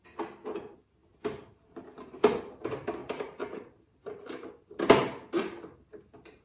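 Plastic model-kit deck parts being pressed and pushed into place on a plastic ship hull: irregular clicks, knocks and short rubbing sounds of plastic against plastic, the sharpest knocks about two and four and a half seconds in.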